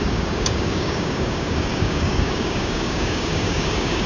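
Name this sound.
ambient noise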